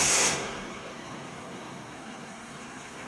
Sound effects > Vehicles
Citroen C4 engine turning over and starting. Recorded with my phone.